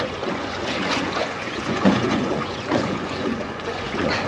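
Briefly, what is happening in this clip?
Wind on the microphone over sea water lapping and splashing against a boat's hull, an uneven hiss that swells and falls.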